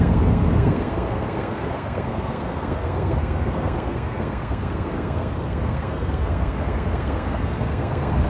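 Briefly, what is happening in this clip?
Wind buffeting the microphone.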